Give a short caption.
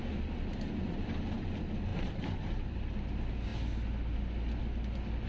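Truck's diesel engine running steadily, heard from inside the cab as it drives along.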